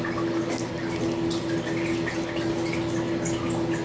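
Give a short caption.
Four-week-old Pomeranian puppy licking soft food off a spoon: small wet smacking and lapping sounds scattered through, over a steady low hum.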